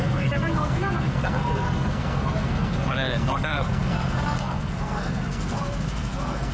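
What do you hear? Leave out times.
A passenger river ferry's engine running with a steady low drone, under indistinct chatter of passengers.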